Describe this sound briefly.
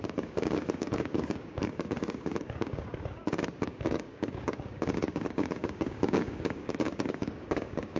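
Aerial fireworks bursting and crackling in a rapid, unbroken string of bangs and crackles.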